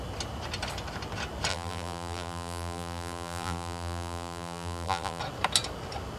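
Light metallic clicks and ticks as lug nuts are turned by hand onto the wheel studs of a Ford Fiesta's front wheel. The clicks are scattered, with a quick cluster of louder ones about five seconds in.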